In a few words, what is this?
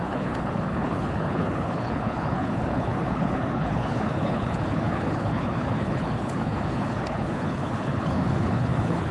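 background noise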